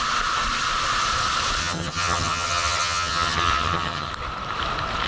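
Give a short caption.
Water rushing and a rider sliding through an enclosed water-slide tube, a loud steady hiss.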